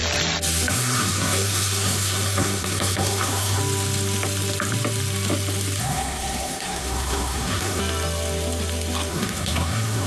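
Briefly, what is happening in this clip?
Sliced onions, curry leaves and green chillies sizzling in hot oil in a non-stick frying pan, stirred with a spatula.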